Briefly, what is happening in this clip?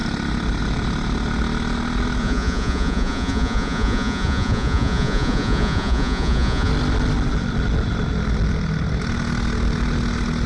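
Racing kart engine running at speed, close to the microphone.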